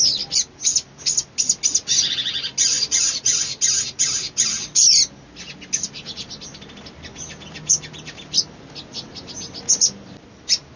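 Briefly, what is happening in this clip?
A caged sogon (sogok ontong, a spiderhunter) singing in long, rapid bursts of high-pitched chirps and trills, broken by a few short pauses.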